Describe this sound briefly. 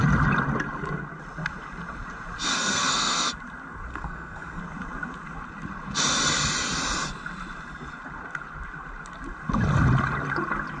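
A scuba diver breathing through a regulator underwater.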